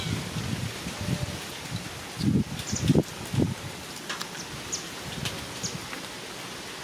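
Outdoor ambience: scattered short, high bird chirps over a low rustle, with a few dull low thumps around two and a half seconds in.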